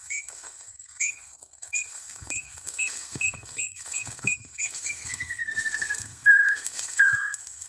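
Nambu pé-vermelho (a small tinamou) call: a series of short whistled notes that speed up and fall in pitch into a quick trill, followed by slower, louder whistles. Footsteps rustle through leafy undergrowth underneath.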